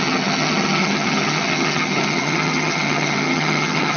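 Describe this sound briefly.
Electric food processor motor running steadily while it kneads flour, fenugreek leaves, oil and water into paratha dough.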